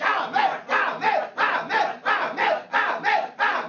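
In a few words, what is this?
man's voice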